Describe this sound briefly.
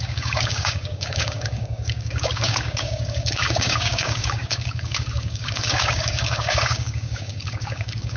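Hands splashing and sloshing in shallow muddy water, with irregular splashes and drips, as fish are grabbed by hand in the mud. A steady low hum runs underneath.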